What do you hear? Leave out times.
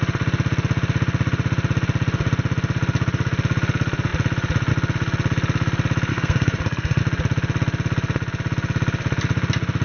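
Kohler K91 single-cylinder engine on a 1957 Wheel Horse RJ-35 garden tractor, running at a steady speed with an even firing beat.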